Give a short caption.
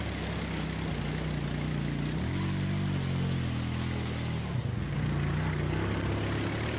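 Honda 350 quad's single-cylinder four-stroke engine running and revving while ploughing through a deep mud puddle, its engine note rising and falling as the throttle is worked.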